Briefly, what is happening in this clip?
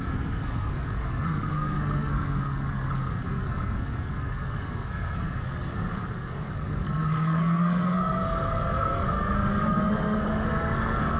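Motorcycle engine running under way on a winding road, over a steady rush of wind. Its note shifts down in pitch a few times.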